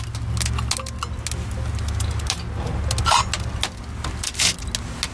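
Wood fire in a small wood-burning backpacking stove crackling: scattered, irregular sharp pops over a low steady rumble.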